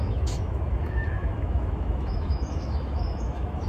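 Outdoor background: a steady low rumble of wind on the microphone, with a few faint high bird chirps in the middle.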